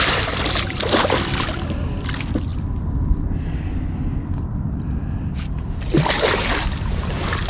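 Water splashing at a kayak's side in two noisy spells as a hooked red drum is brought in, over a steady low wind rumble on the microphone, with a quick run of dull thumps near the end.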